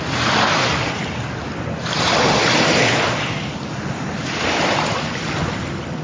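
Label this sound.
lake waves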